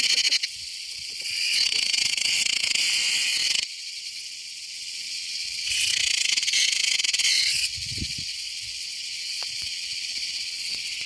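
Loud, high-pitched insect chorus, finely pulsing, swelling and easing in waves every two to four seconds, then cutting off abruptly near the end.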